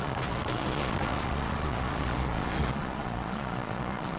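A basketball bouncing a few times on an asphalt court in the first second or so, sharp slaps, over a steady low outdoor rumble that carries on after the bouncing stops.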